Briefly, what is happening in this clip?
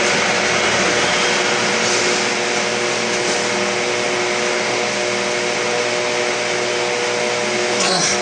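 Steady machine hum and hiss, with a few short knocks.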